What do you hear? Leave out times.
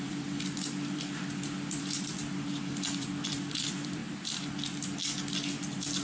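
Shell of a hot boiled egg being cracked and peeled by hand: scattered small crackles and clicks over a steady low hum.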